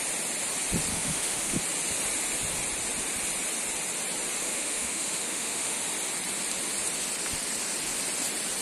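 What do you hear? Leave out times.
Steady rushing of a stream of water flowing over rocks.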